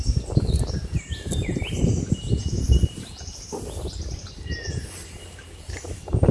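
Wild birds chirping and calling, with short up- and down-gliding notes, over uneven low rumbling noise.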